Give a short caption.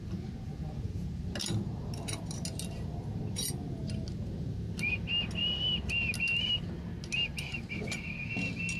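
Sharp metal clicks and clinks as a hex key is fitted into the lock screw on a hydraulic cylinder piston.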